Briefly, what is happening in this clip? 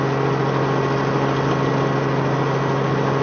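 Helicopter engine and rotor running steadily in flight, heard from inside the cabin: a loud, even drone with a deep hum and several steady tones above it.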